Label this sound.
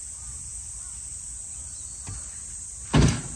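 wooden board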